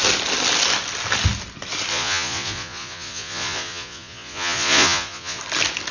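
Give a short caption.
Paper sandwich wrapper crinkling and rustling in irregular bursts as it is unfolded by hand from around a bread roll.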